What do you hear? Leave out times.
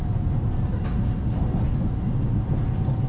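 Dalian Metro Line 12 train running steadily at speed between stations, heard from inside the car.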